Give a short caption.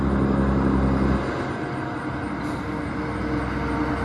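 Heavy diesel dump trucks driving by: engine and tyre noise.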